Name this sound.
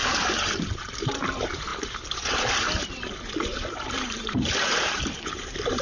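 pouring water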